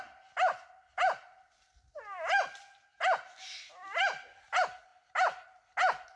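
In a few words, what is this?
dog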